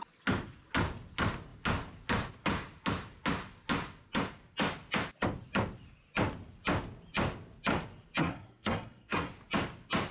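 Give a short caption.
Claw hammer driving nails into a wooden door post. A few light taps.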